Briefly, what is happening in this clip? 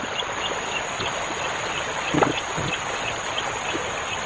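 Riverside ambience: a steady high-pitched insect chorus over a faint hiss of flowing water, with a few soft scattered clicks.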